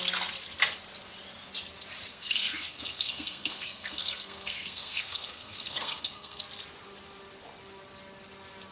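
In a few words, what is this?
water sprayer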